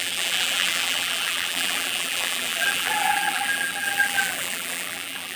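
Water spinach, potatoes and hilsa head sizzling in a hot wok as a wooden spatula stirs them, the sizzle easing off near the end. About three seconds in, a faint steady tone from elsewhere sounds for about a second and a half.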